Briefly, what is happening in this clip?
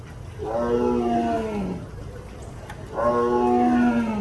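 A tiger roaring over and over, about six loud, drawn-out calls in quick succession, each dropping in pitch as it trails off.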